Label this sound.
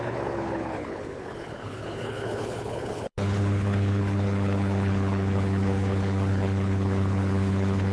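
airboat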